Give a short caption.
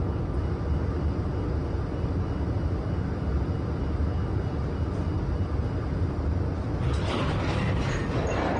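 Freight train hauled by a JR Freight EH200 electric locomotive running past with a steady low rumble.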